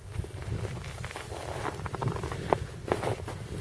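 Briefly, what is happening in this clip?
Rustling and soft clicks of a man's gloves, winter clothing and tangled fishing line being handled, over a steady low rumble of wind on the microphone.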